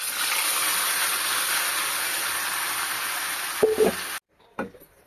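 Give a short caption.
Small turmeric-coated fish dropped into hot oil in an iron kadai, frying with a loud, steady sizzle.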